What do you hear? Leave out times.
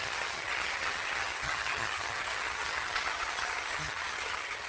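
Audience applauding, a steady wash of clapping that holds at an even level throughout.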